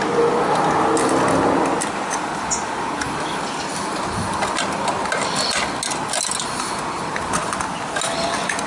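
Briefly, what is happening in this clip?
Small plastic and metal clicks, ticks and scrapes from 1/34-scale die-cast model garbage trucks and a toy trash cart being worked by hand. The clicks come scattered and irregular.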